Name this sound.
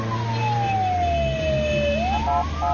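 siren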